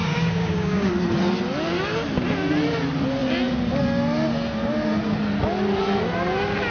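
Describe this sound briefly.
Several kartcross buggies' engines racing together, revving hard, their pitch climbing and dropping again and again over one another.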